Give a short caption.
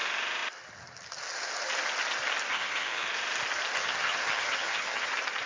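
A large theatre audience applauding on cue in a rehearsed clap led by a performer's hand signals.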